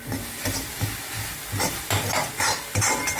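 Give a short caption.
A metal spoon scraping and stirring onions and spices around a metal kadai.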